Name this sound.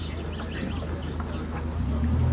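hum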